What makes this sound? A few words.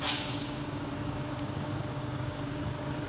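bus engine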